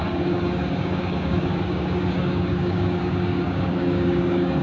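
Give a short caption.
Ship's diesel engines running steadily: a low, even hum with a few constant tones.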